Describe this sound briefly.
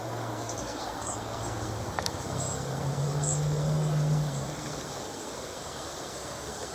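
Outdoor ambience.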